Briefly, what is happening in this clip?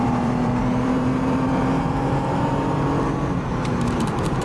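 Car engine heard from inside the cabin while accelerating along the road.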